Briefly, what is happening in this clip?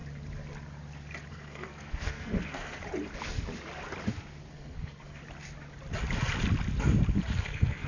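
Boat engine idling with a steady low hum, under wind buffeting the microphone and some light water sounds.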